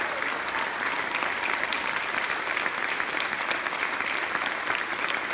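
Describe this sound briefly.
A large church congregation applauding: dense, steady clapping from a big crowd that keeps going without a break.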